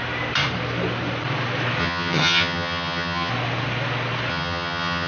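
A sharp metal clink against an aluminium wok about half a second in, then a shorter clatter about two and a half seconds in, as vegetables are tipped from a bowl into the noodles. A steady low hum runs underneath.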